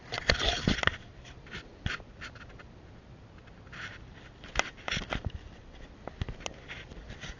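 Irregular gritty clicks, scrapes and crunches of footsteps on a tiled floor littered with plaster debris. The loudest cluster comes about half a second in, with scattered steps and scuffs after it.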